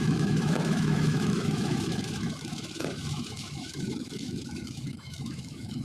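Inside the cab of a 2001 Duramax 6.6 L V8 turbodiesel pickup on the road: a steady engine and road rumble with tyre noise on wet pavement, dropping noticeably about halfway through as the truck eases off. One sharp click a little past two and a half seconds in.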